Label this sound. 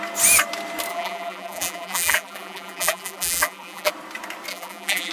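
assembly handling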